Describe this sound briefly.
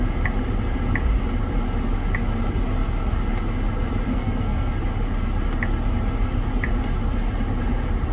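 Steady low rumble inside a car cabin, with about a dozen short high blips at uneven intervals from the infotainment touchscreen as menu items are tapped.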